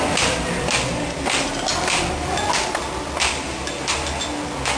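Footsteps on a hard floor: sharp clicking steps about twice a second, over a faint low hum.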